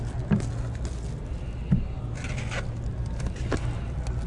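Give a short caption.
Shrink wrap being torn and peeled off a cardboard Panini Select baseball card box: a few sharp clicks and taps of plastic and cardboard.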